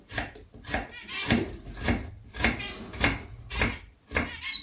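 Kitchen knife slicing through a raw onion on a wooden cutting board, a little under two strokes a second: each cut ends in a short knock on the board.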